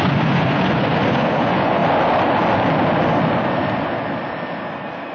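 Space Shuttle lifting off: the roar of its solid rocket boosters and main engines, a loud steady rumble that starts to fade about three and a half seconds in.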